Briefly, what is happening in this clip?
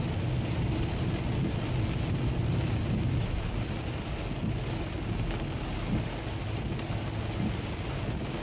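Heavy rain beating on a car's windscreen and roof as it drives, with a constant low rumble underneath.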